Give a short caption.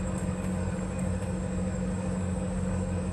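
Hydraulic system of a 1/12-scale remote-control CAT 336GC excavator running: the electric pump hums steadily.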